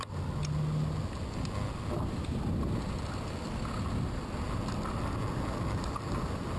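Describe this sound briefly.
Wind and road noise of a bicycle ride, picked up through a handlebar-mounted GoPro Hero 2: a steady rumbling hiss that grows slowly louder, with a few faint clicks.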